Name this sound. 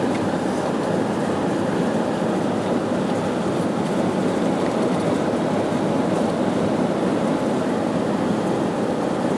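car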